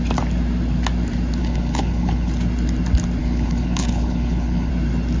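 A few faint clicks and taps from a plastic Blu-ray case being handled and a small keychain pocket-knife blade working at its shrink wrap, over a steady low hum.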